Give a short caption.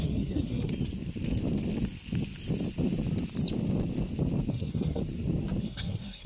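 A loud, low, fluttering rumble of wind buffeting the microphone.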